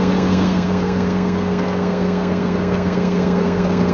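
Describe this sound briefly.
Steady low hum of an idling vehicle engine, with an even background hiss.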